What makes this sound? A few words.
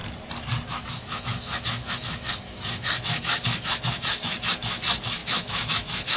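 hand saw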